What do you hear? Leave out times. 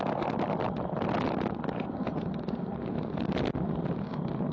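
Steady wind rush and buffeting on a bike-mounted Garmin VIRB action camera's microphone, with road-bike tyre noise on asphalt, during a fast descent.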